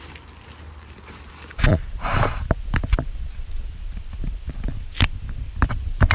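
Crinkling and crackling of the cling-film skin of a homemade PVC-pipe kayak, with scattered knocks, as reeds brush the hull. It starts suddenly about two seconds in, and the loudest, densest rustling comes near the end.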